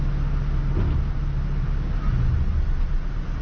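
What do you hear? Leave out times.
Double-decker bus running, heard from inside on the upper deck: steady engine and road rumble.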